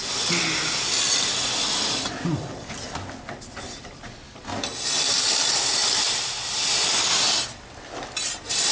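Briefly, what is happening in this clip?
A blade scraping across the face of freshly applied brownstone reproduction mortar on a wall.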